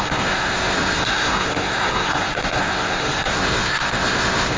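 Light, irregular metal clicks of pliers and a tyre-plug reamer being handled at a moped tyre while trying to grip and pull out a nail, about ten in all, over a steady hiss.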